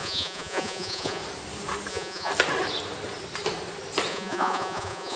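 Footsteps of several people going down stairs, irregular hard knocks, with faint voices murmuring.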